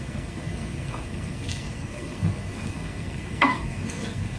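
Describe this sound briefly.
Chicken cooking in a large metal pot with yogurt and spice mix, a steady soft wet sizzle.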